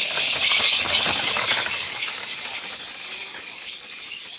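A pair of racing water buffalo pulling a wooden cart gallops past close by: a dense clatter and jangle of hooves, cart and harness bells. It is loudest in the first two seconds, then fades away.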